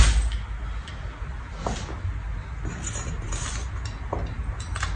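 A dull thump at the start, then a few scattered light taps and clicks of a cleaver and hands on a wooden chopping board as a bunch of green onions is gathered and cut.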